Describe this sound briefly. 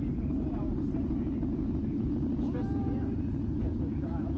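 A car engine idling close by, a steady loud rumble with rapid even pulsing, with people talking faintly in the background.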